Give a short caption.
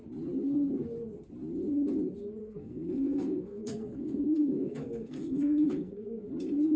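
Racing pigeons cooing.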